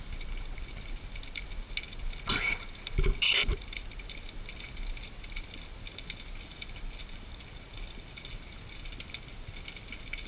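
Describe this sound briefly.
Underwater sound picked up by a diving camera.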